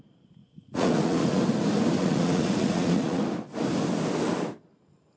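Hot air balloon's propane burner firing overhead: a long blast starting about a second in, a brief break, then a second, shorter blast.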